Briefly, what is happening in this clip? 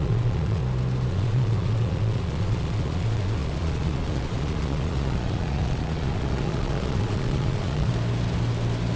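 Steady low drone of a vehicle driving in rain, heard from inside the cab: engine and road hum with an even hiss of rain and tyres on the wet road.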